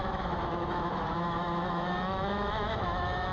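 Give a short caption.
125cc two-stroke shifter kart engine running at racing speed, its pitch falling and climbing again several times as it slows and accelerates.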